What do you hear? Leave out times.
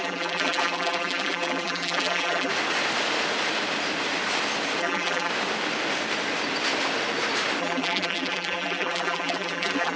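Florida East Coast freight train's autorack cars rolling past: a steady noise of steel wheels on the rails, with faint clicks as the wheels cross rail joints.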